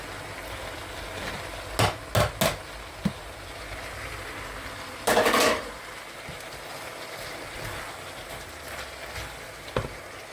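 Kitchenware knocking against a frying pan: three sharp knocks in quick succession about two seconds in, then a short clattering scrape about five seconds in as a wooden spatula stirs the ingredients, and one light tap near the end.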